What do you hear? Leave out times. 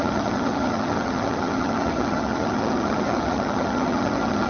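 Bulldozer diesel engine idling steadily at a constant pitch.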